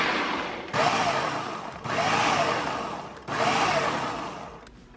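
Countertop food processor pulsed in short bursts about a second long, chopping a full bowl of vegan sausage, mushrooms, onion and spinach. Each press starts the motor suddenly and it winds down, and the pulsing stops near the end.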